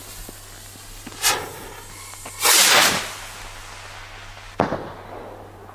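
Small consumer firework rocket (Vulcan Rockets 'White Glittering') launched from a rack: a brief rush, then a louder rushing whoosh about two and a half seconds in, and a single sharp crack about two seconds later as it bursts into glittering white stars.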